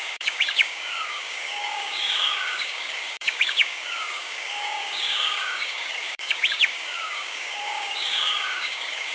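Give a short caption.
Looped recording of jungle ambience: bird chirps and whistles over a steady high hiss.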